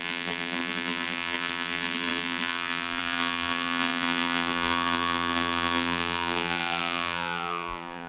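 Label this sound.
electric motor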